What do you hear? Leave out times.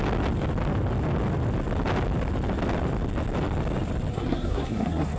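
Wind rushing and buffeting over the microphone on a moving motorcycle, a loud steady rumble with the bike running underneath.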